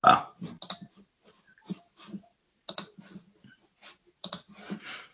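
Irregularly spaced clicks from a computer mouse, a dozen or so light clicks spread across a few seconds.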